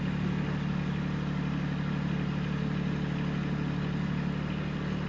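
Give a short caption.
Kubota compact tractor's diesel engine running steadily at low revs.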